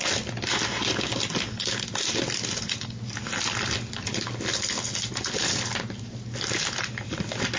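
A plastic M&M's candy bag crinkling and crackling in the hands as it is torn open, in irregular rustling spurts.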